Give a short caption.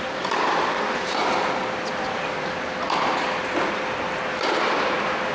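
Tennis ball hit back and forth with rackets in a rally on grass.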